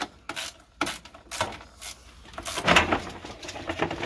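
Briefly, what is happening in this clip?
Clicks and knocks of a 10 mm socket tool working the screws out of a Jeep Wrangler JK's plastic inner front fender.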